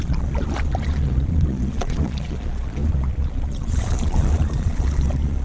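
Wind buffeting the microphone of a camera on a kayak, a steady low rumble, with water sloshing and splashing against the kayak and paddle. There is a brief louder splash about four seconds in.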